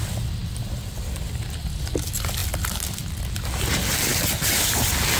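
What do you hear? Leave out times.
Dry leaves and twigs on the forest floor rustling and crackling as mushrooms are picked.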